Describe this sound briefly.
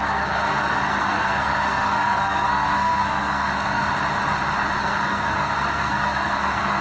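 Simulated DF11 diesel locomotive engine from a LokSound v4 sound decoder, played through a small woofer speaker.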